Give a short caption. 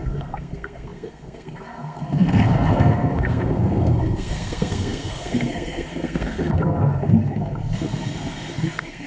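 Scuba diver breathing through a regulator underwater: long rumbling, bubbling exhalations broken by four short hissing inhales.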